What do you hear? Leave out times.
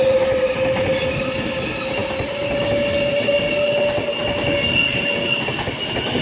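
Class 390 Pendolino electric train accelerating away: a loud rumble of wheels on the rails under a slowly rising electric whine, which the onlooker puts down to the tilt motors.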